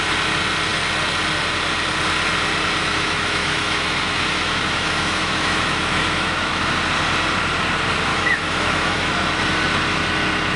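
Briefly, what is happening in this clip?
Telehandler engine running steadily while the machine holds and moves a steel beam.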